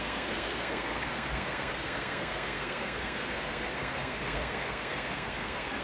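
Steady rush of a stream's flowing water, an even hiss with no breaks.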